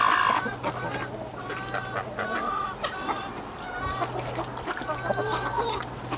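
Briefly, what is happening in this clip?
A flock of chickens clucking, short repeated calls overlapping throughout.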